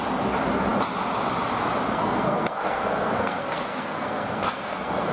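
Ice hockey play on a rink: a steady scraping rush of skate blades on the ice, with several sharp clacks of sticks and puck.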